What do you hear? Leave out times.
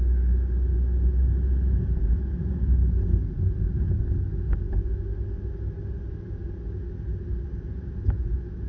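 A car's low engine and road rumble heard from inside the cabin while driving steadily.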